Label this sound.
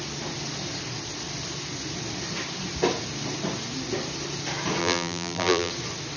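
background noise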